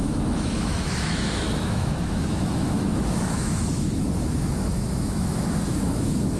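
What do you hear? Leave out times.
Freefall wind rushing over the camera's microphone during a skydive: a loud, steady rush of wind noise, deepest and strongest at the bottom, its upper hiss shifting now and then as the jumper's body position changes.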